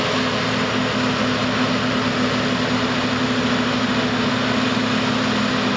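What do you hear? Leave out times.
John Deere 5830 self-propelled forage harvester chopping maize, its engine and chopper running steadily under load, with the tractor pulling the trailer alongside.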